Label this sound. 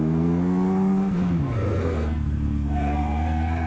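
motorcycle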